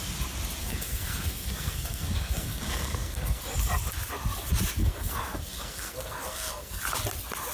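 Dogs at play on grass: movement and faint dog sounds over a steady low rumble, with a few sharp clicks toward the end.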